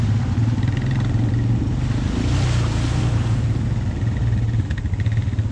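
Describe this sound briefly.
Four-wheeler (ATV) engine running steadily under way, heard from the rider's seat as a low, even drone.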